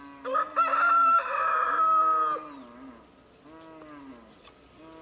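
A cow mooing in long, drawn-out calls, with a rooster crowing loudly over it about half a second in. Water starts pouring into a clay pot just before the end.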